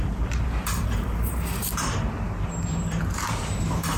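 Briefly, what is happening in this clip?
A low steady hum with a few faint, short clicks, as of fine surgical forceps and a handpiece being worked.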